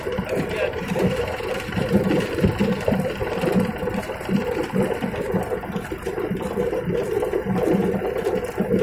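Belt-driven rag-carding machine running steadily as old cloth is fed in and shredded into stuffing, with a quick regular beat of about three pulses a second.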